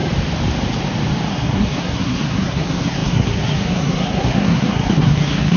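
Low, steady engine drone that grows louder about halfway through.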